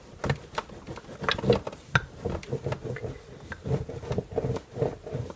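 Wooden rolling pin rolling out a slab of clay over wooden guide strips: faint, irregular clicks and soft knocks as the pin rolls and presses.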